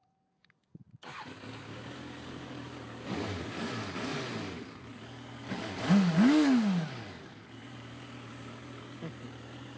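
Suzuki GSX650F motorcycle's inline-four engine starting about half a second in and settling into idle, then revved: a short rise in engine speed, then one bigger rev whose pitch climbs and falls back, before it returns to a steady idle.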